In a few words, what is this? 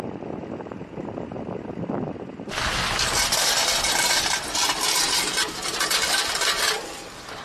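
traffic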